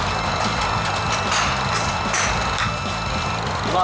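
A golf wedge strikes a ball off an artificial-turf range mat, one short sharp click near the end of the third second, over a steady low background rumble.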